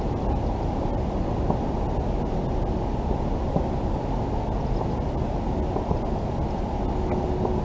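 A steady, muffled low rumble of outdoor noise on the camera microphone, with a few faint clicks.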